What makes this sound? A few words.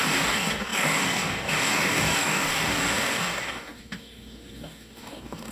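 coffee maker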